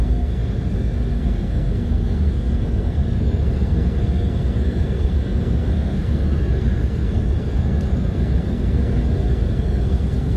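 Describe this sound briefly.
Steady jet airliner cabin noise: a constant deep rumble with rushing air and a faint steady hum.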